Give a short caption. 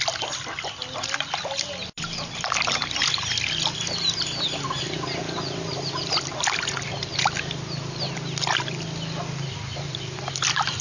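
Water splashing and trickling as a whole raw plucked chicken is rinsed and handled in a plastic basin.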